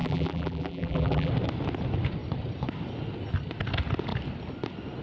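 Aerial fireworks display: many shell bursts going off in quick succession, their bangs overlapping over a constant low rumble.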